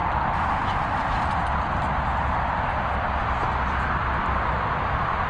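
Steady wind rumbling and buffeting on the microphone.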